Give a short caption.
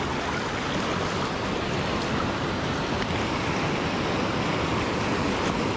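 Mountain stream rushing steadily over mossy rocks and a small cascade, an even, unbroken water noise.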